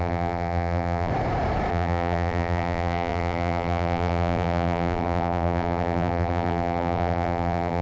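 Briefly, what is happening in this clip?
Motorcycle engine running under way, mixed with heavy wind rush over the microphone.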